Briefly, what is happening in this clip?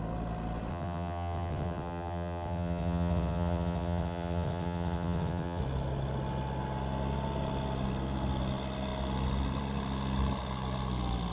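Kubota M9540 tractor's four-cylinder diesel engine running steadily while working. A higher whine rides over it and drifts slowly up and down in pitch, and the engine note shifts slightly a few times.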